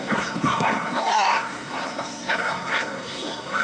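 Dog barking repeatedly while running an agility course, a string of short, high-pitched barks.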